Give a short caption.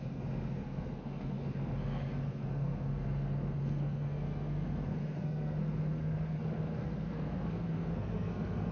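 Heavy diesel truck engine running steadily, heard from inside the cab as a low drone mixed with tyre and wind noise.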